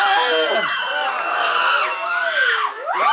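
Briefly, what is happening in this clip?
A crowd of young people shouting and cheering.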